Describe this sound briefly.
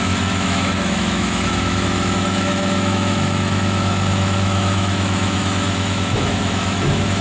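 Small petrol-engined compactor running and vibrating steadily as it tamps loose fill, with a fast, even pulsing.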